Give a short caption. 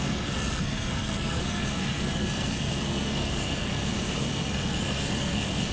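Helicopter in flight heard from inside the cabin: a steady, loud drone of engine and rotor with a few constant whining tones above it.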